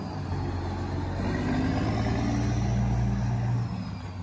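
Diesel engine of a semi-truck tractor unit driving away without a trailer. Its steady engine note fades near the end.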